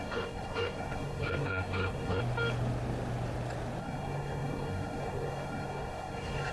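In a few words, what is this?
metal detector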